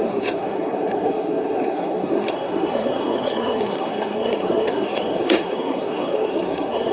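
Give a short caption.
Hands handling taped cardboard packaging: scattered sharp clicks and taps as the cardboard sheets are pried apart and moved.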